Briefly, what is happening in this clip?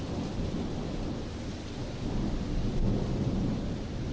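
Steady rain falling.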